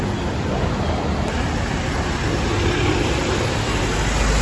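A slow line of cars, SUVs and an ambulance driving past on a street: engine and tyre noise, with a deeper rumble that swells near the end as a vehicle passes close.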